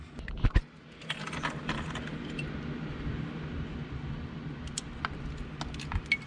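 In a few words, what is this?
drill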